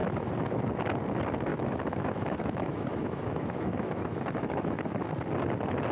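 Wind buffeting the microphone of a phone carried on a moving motorcycle: a loud, steady rush that gusts unevenly, with the motorcycle's running noise mixed underneath.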